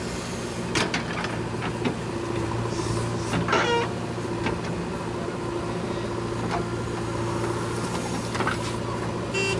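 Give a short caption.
JCB 3DX backhoe loader's diesel engine running steadily under load as the backhoe digs and dumps soil, with scattered clanks from the bucket and arm.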